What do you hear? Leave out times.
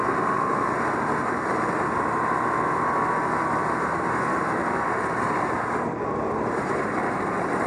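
1969 Polaris Mustang snowmobile's JLO 372 two-stroke engine running steadily as the sled travels along a snow trail.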